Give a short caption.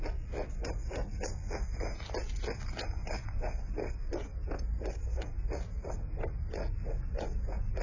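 Domestic rabbit chewing fresh herb sprigs close to the microphone.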